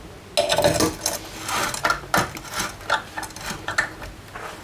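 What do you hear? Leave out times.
Irregular sharp metal clicks and clinks from a 5/16-18 bottoming tap in a hand tap holder, turned back and forth in the steel guide bushing of a ski-binding jig while cutting threads for insert holes.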